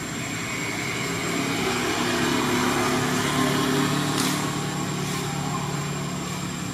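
A motor vehicle's engine passing at a distance: a low, even hum that swells over the first few seconds, peaks about three to four seconds in, then slowly fades.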